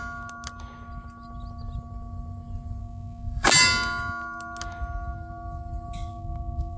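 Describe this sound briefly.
A .38 Special +P revolver firing Federal 158-grain semi-wadcutter hollow points.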